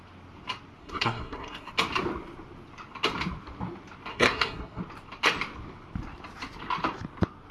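A series of irregular knocks and clatters, roughly one a second, from a Hero Pleasure scooter being worked to start after oil has been put into its engine for low compression. Its engine catches right at the end.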